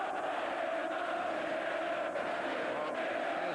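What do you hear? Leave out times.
Large football stadium crowd singing and chanting, a steady mass of voices.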